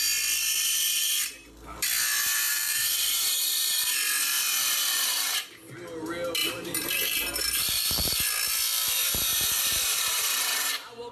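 A power tool running loudly with a whine, stopping briefly about one and a half seconds in and again about five and a half seconds in, then running more roughly with clicks and rattling.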